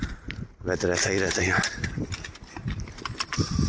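A man speaking briefly about a second in, with footsteps on a path and light clicks around it.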